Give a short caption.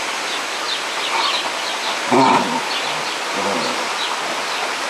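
Landseer and Pyrenean Mountain Dog puppies play-wrestling.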